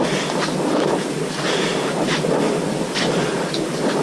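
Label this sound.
footsteps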